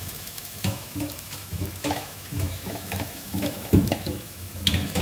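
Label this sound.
frying food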